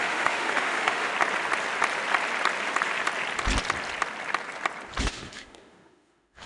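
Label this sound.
applause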